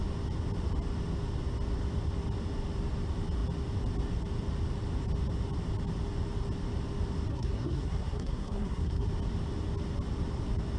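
Steady rush of cabin ventilation inside a Boeing 777-300ER before its engines are started, with a steady hum under it.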